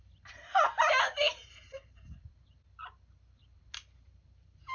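Girls shrieking and laughing, loudest for about a second near the start, then a few short laughs and a single sharp click near the end.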